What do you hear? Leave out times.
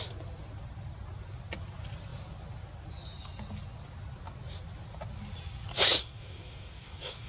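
Steady high-pitched chirring of forest insects, over a low background rumble.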